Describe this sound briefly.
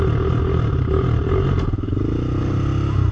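Sport ATV (quad) engine running and revving, its pitch rising and falling several times.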